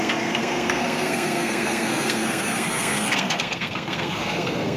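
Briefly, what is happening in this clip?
Wired-remote toy wheel loader running.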